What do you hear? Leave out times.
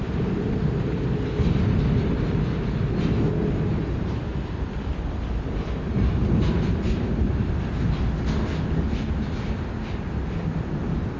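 Freight cars (centerbeam flatcars and a covered hopper) rolling slowly past close by: a continuous rumble of steel wheels on rail with scattered clacks over the joints.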